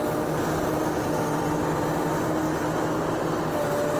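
Diesel engines of a Komatsu PC360LC excavator and a Volvo A30 articulated dump truck running steadily as the excavator dumps a bucket of sand into the truck's bed, with a short higher-pitched whine near the end.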